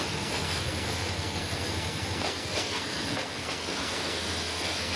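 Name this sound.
passenger train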